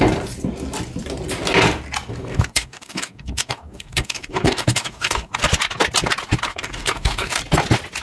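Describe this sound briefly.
Blue plastic shrink wrap being peeled and pulled off an electric-bicycle battery pack by gloved hands: irregular crackling and rustling of the plastic with scattered sharp clicks.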